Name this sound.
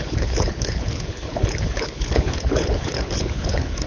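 fishing reel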